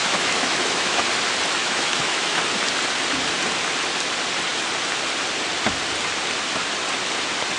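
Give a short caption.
Heavy rain falling on a river's surface.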